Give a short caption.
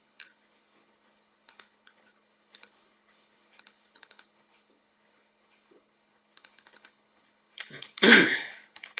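Typing on a computer keyboard.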